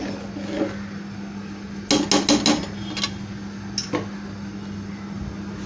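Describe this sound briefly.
A metal spoon scraping and knocking against a pressure-cooker pot while water is stirred into a chicken masala gravy.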